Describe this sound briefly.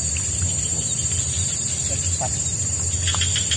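Steady high-pitched trill of an insect chorus.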